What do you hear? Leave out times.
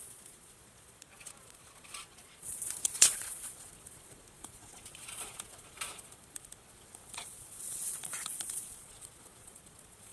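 Dry twigs and kindling burning in a small titanium wood-burning stove: irregular crackling with sharp pops and short rushing hisses of flame.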